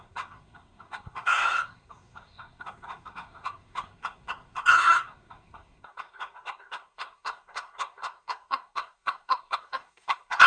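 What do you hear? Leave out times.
A hen's egg-laying cackle.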